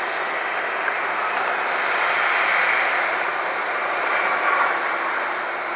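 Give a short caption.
Boeing 757 jet engines on final approach.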